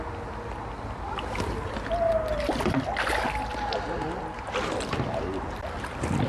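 A hooked crucian carp splashing at the pond surface as it is played in on the line. The splashes come in short bursts, beginning about two seconds in, with the loudest just after that.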